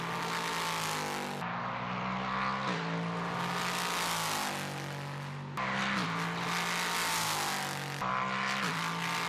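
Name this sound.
race car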